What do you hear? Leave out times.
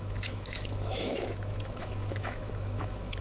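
Close-miked eating: wet chewing with many small mouth clicks as a hard-boiled goose egg and cold alkaline noodles are eaten.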